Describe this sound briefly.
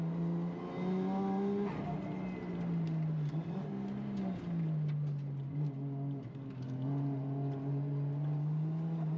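Drift cars sliding in tandem, their engines revving up and down hard with tyre squeal.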